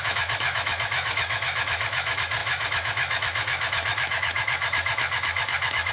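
A 1000cc BMW motorcycle engine being cranked over by its electric starter, a steady rhythmic churn of about six beats a second that does not catch and run. The fuel lines are still being purged of air and the injectors are suspected of being gummed up.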